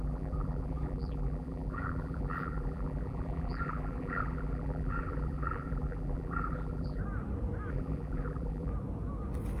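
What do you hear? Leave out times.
Birds calling outdoors.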